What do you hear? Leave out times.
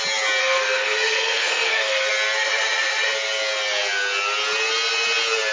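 Angle grinder with a cut-off disc cutting through a high-speed-steel machine hacksaw blade. It is a loud, steady grinding with a whine that wavers slightly in pitch, and it starts and stops abruptly.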